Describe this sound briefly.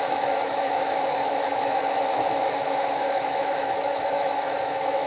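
Milling machine running a cutter through a right-angle head, taking a steady cut into a rusty steel boiler end.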